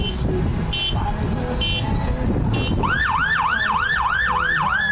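Fire truck siren in a parade. It gives a few short beeps about once a second, then about halfway through switches to a fast yelp of rising sweeps, about three a second, and near the end starts to wind down in a long falling glide. Engine noise runs underneath.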